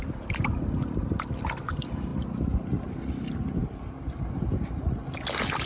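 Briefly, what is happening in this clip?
Shallow seawater splashing and dripping as hands dig a moon snail out of wet sand, with small clicks and scrapes, over a steady low wind rumble on the microphone.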